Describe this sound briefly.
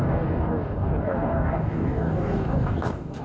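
Several people talking in the background over a steady low rumble.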